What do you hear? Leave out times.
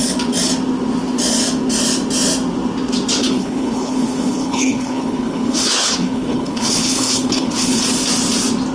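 Steel parts of a home-built radial drill knocking and clinking as the column tube is handled and set into its base.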